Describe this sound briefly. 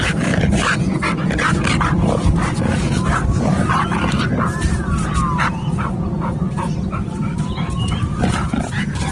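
Golden retriever whining in long rising and falling whines while its paws scrape and scatter dirt as it digs, with many short scratching clicks, over a steady low rumble.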